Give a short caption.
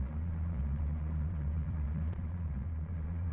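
Cessna 172's piston engine and propeller running steadily with a low drone, heard from inside the cockpit.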